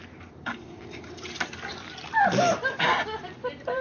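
Water running from a garden hose, filling a water balloon on the nozzle, with a brief louder burst about two and a half seconds in.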